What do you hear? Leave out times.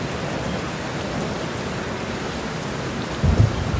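Intense summer thunderstorm: heavy rain falling steadily.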